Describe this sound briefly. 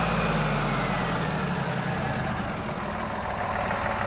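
Mercedes-Benz SK 1722 tipper's diesel engine idling. It is first heard by the radiator at the front, with a lot of hiss.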